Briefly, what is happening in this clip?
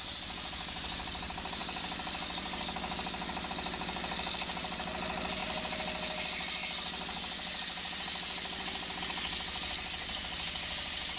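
Table circular saw driven by a single-cylinder stationary diesel engine, ripping a coconut-palm log lengthwise: the engine's steady fast thumping under the blade's loud hissing whine as it cuts.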